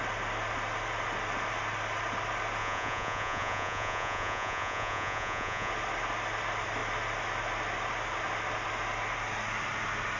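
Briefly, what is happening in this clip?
Light piston aircraft's engine and propeller droning steadily in cruise, heard inside the cockpit.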